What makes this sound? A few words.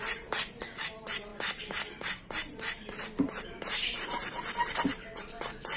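cuttlebone grating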